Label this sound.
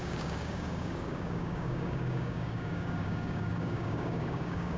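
road traffic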